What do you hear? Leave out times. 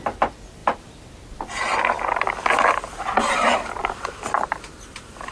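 Sheep bleating in short broken calls.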